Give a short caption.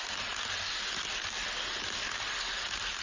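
HO-scale model trains running on Kato Unitrack: a steady rattling hiss of wheels rolling on the rails.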